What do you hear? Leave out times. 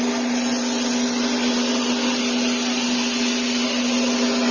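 Combined rice mill (huller and polisher in one) driven by an electric motor, running steadily while milling paddy: a constant hum on one pitch with a whirring hiss over it.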